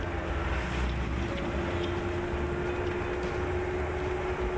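Engine and road noise of a passenger vehicle heard from inside its open cabin while riding: a steady low rumble with a constant hum at one pitch.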